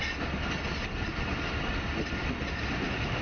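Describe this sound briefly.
Passenger train running at speed, heard from an open coach window: a steady rumble and rattle of wheels on rails.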